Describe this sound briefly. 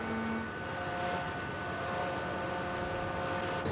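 Ship under way at sea: a steady machinery drone carrying several steady tones, over wind and sea noise.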